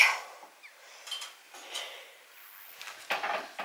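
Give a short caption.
Someone climbing over a galvanised steel field gate: clothing and hand scuffs on the metal rails.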